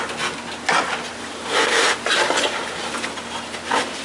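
A sharp plastic click about a second in, then rubbing and scraping with a few lighter clicks: hands fitting a ratcheting plastic hose pinch clamp onto a transmission cooler hose to stop transmission fluid from draining out.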